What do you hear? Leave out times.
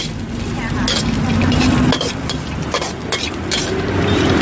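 Metal ladle scraping and clinking against a steel wok as chunks of pork belly sizzle in hot oil, with many sharp knocks of the ladle on the pan.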